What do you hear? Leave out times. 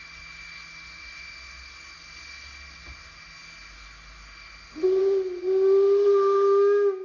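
Steam whistle of a 1946 Energie 0-6-0 tank steam locomotive.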